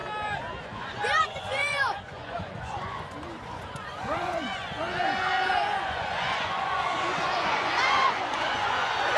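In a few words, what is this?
crowd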